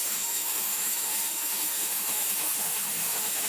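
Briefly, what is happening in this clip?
Large sawmill band saw cutting lengthwise through a big bengkirai hardwood log: a steady machine hum under the hiss of the blade in the wood.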